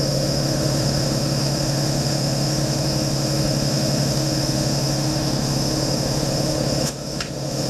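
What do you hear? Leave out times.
Electric air compressor running steadily, pumping air through a hose into a tyre.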